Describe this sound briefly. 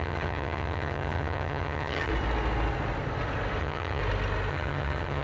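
Belarus tractor's diesel engine running steadily as it hauls a trailer loaded with cassava along a muddy track.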